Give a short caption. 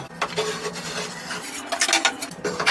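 A hand brushing shavings off a freshly hand-planed wooden strip on a workbench.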